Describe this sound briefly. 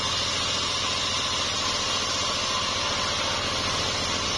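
Homemade band sawmill running steadily, its band blade sawing along a long mahogany log with a constant machine drone and no pauses.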